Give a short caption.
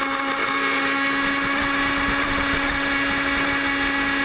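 Pro Boat radio-controlled boat running at speed, its motor giving a steady high whine over the hiss of spray and water rushing past the hull.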